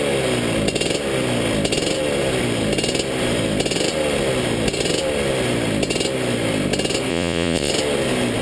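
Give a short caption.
Rotax DD2 125cc two-stroke kart engine running close behind the driver.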